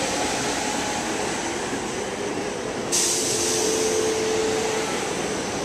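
SEPTA Silverliner IV electric commuter train pulling out of the station, its cars rolling past with a steady running noise. About three seconds in, a sudden loud hiss of air starts and keeps going, with a brief steady hum alongside it.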